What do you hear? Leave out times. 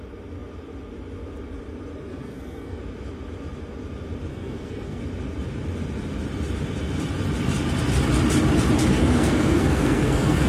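Russian Railways passenger coaches rolling past a station platform.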